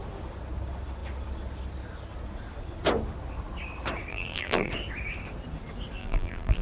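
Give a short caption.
Birds chirping, with short high repeated calls and a few sharp clicks, over a steady outdoor background rumble.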